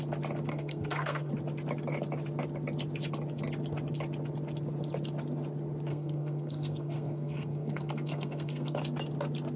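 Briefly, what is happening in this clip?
Close-up eating sounds: chewing, with chopsticks and a spoon clicking now and then against dishes.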